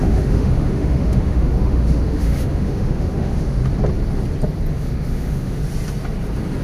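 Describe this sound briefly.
Steady low rumble of a car's engine and tyres heard from inside the cabin while driving on a wet road.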